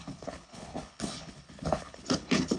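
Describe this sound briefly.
Hands working soft bread dough on a metal tray: irregular short slaps and pats as the dough is torn into portions and shaped.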